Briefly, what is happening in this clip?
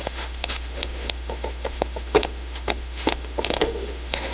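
Cyclocross bike rolling over a sandy gravel shoulder: irregular sharp clicks and ticks from the tyres and the rattling bike.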